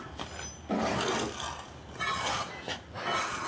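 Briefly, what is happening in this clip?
Bricklaying.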